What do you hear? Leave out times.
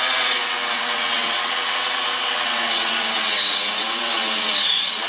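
Handheld electric power saw running while cutting down into a heavy punching bag's cover and stuffing.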